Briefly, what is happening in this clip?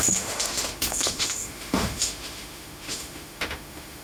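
Cat-teaser wand toy jingling in short bursts as it is swung and batted.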